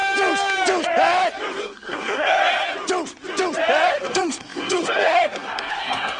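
Several football players yelling and hollering over one another, opening with one long held yell for about a second.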